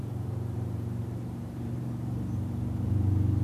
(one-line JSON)
{"title": "Pl. de la Gare, Saint-Avre, France - Cars and trains", "date": "1999-07-18 10:24:00", "description": "Minidisc recording from 1999.\nTech Note : Sony ECM-MS907 -> Minidisc recording.", "latitude": "45.35", "longitude": "6.30", "altitude": "452", "timezone": "Europe/Paris"}